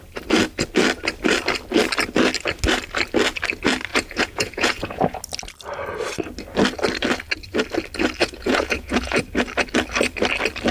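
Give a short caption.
Close-miked chewing of a mouthful of rosé tteokbokki.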